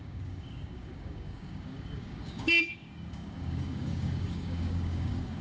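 Yezdi Roadster motorcycle's electric horn giving one short toot about two and a half seconds in, over a steady low rumble.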